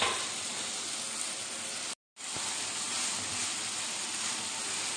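Boiled rice sizzling in a non-stick wok with ghee, milk, sugar and food colour over high heat as the liquid cooks off, stirred with a spatula. The sound cuts out for a moment a little after two seconds.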